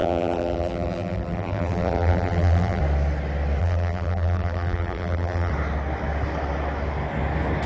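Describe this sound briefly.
Grumman Ag Cat biplane's 450-horsepower Pratt & Whitney R-985 radial engine at full takeoff power, the plane heavily loaded.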